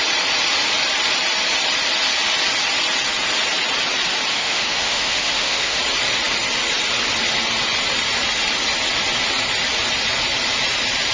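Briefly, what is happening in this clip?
Sawmill band saw running steadily, its blade sawing through a thick teak slab.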